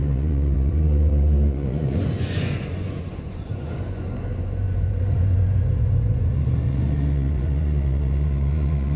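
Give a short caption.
Vehicle engine and road noise heard from inside a moving vehicle.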